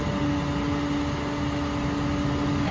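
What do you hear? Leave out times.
McNeilus rear-loader garbage truck on a Freightliner Econic chassis.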